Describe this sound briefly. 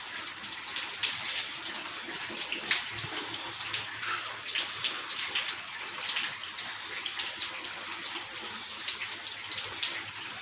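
Steady rain falling, with many close drops and drips ticking on hard surfaces.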